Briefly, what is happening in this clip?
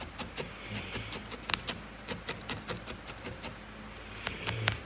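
Felting needle stabbing repeatedly into wool on a wool felting pad.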